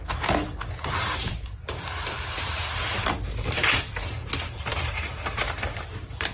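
Hands handling a glitter-coated water bottle and a sheet of paper on a craft table: rustling and light knocks, with a sharper knock just before three and a half seconds in as the bottle is set down, over a steady low hum.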